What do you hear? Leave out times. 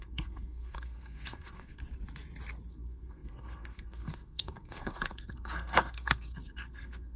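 Handling of a folding cardboard jewellery box and packaging paper: scattered light rustles, scrapes and taps as the box is folded and set back among other boxes.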